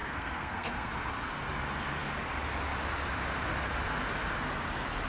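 Steady road traffic: a continuous rush of passing cars' tyres and engines, with a faint high-pitched whine for about a second midway.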